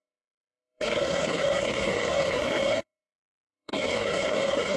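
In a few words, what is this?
motor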